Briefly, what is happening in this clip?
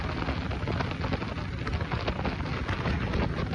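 1981 Yamaha Virago XV750's air-cooled 750cc V-twin running steadily while riding at road speed, half buried under heavy wind rush buffeting the microphone.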